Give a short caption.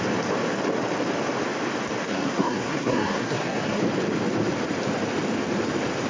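Steady rain falling on a wet lawn and muddy ground: a dense, even patter with no single drops standing out.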